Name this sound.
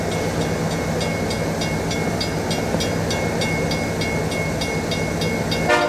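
train horn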